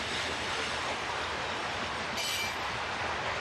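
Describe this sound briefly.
Covered hopper cars of a freight train rolling steadily past close by: a continuous rumble of steel wheels on rail with clicking over the rail joints. Now and then a thin high wheel squeal rises above it.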